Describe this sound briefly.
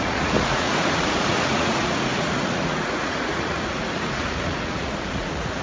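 Surf breaking on a sandy beach.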